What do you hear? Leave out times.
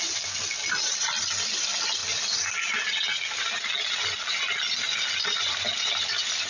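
A fish head frying in hot oil in a blackened iron wok, sizzling steadily, while a metal spatula scrapes and clinks against the pan as it turns the fish.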